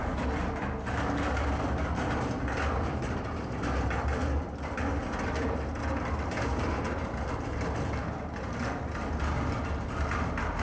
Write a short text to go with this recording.
Pedestrians talking. A worker moves a noisy wagon. Voix de piétons. Une personne déplace un chariot.